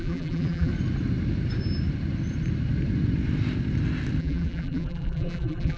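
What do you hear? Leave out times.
Several motorcycle engines idling and rolling at walking pace in a group.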